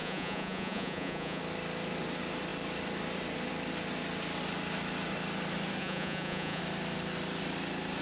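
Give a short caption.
A small engine running steadily, its pitch shifting slightly a few times.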